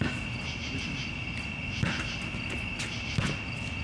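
A basketball bouncing three times, sharp slaps about a second and a half to two seconds apart, the last two the loudest. Under it, a steady high-pitched chorus of night insects.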